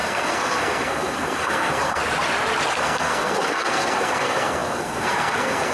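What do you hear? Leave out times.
Small waves washing steadily on a lakeshore.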